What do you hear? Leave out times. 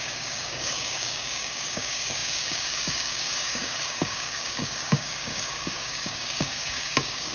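Beef liver frying with diced onion and red bell pepper, sizzling steadily, while a wooden spoon stirs it. The spoon knocks and scrapes against the nonstick pan at irregular moments.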